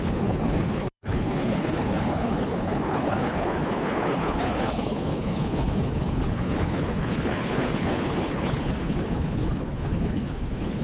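Surf breaking on the beach and wind buffeting the microphone in a steady, loud rush; the sound cuts out completely for an instant about half a second in.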